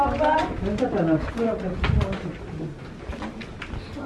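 Indistinct voices in a small stone tunnel, fading out about halfway through, followed by a few light taps.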